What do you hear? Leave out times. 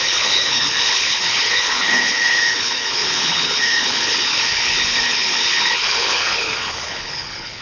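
Corded electric drill with a round scrubbing pad attachment running steadily against a ceramic washbasin.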